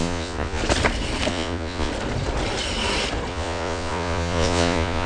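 Wind buffeting the microphone over the rumble of a mountain bike's tyres on a dirt singletrack, with scattered clicks and knocks from the bike rattling over the trail.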